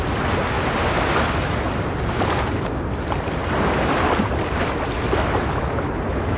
Rockaway Beach Gentle Waves
Recording along the rockaway beach coast. Gentle waves rocking against the stone partitions.
beach, Gentle, islet, ocean, rocks, sand, sea, seaside, wave, waves